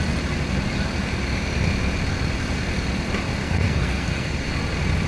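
Steady low outdoor rumble with no clear single source, and a single thump about three and a half seconds in.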